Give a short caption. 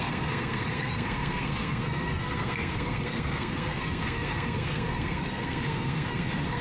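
Container freight train's flat wagons rolling past: a steady rumble of wheels on the rails.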